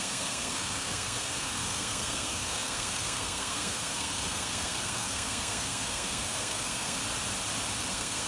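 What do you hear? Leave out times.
A tall waterfall pouring into a pool: a steady, unbroken rush of falling water.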